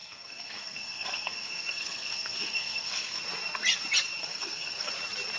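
A steady high-pitched insect drone, likely cicadas, that grows louder, with a baby monkey giving two short sharp squeals about four seconds in.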